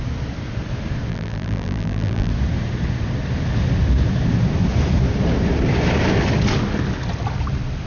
Puerto De Sardina, Gran Canaria, between stones
Las Palmas, Spain, 26 January 2017